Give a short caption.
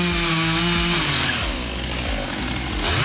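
Stihl MS 400 C-M two-stroke chainsaw at high revs, cutting into a birch trunk. Its pitch dips and recovers over and over as the chain loads up in the wood.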